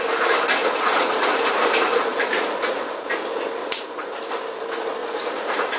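Glass strips being slid and tapped into place on an MDF board, with light scrapes and knocks and one sharp click about four seconds in, over a steady background hiss.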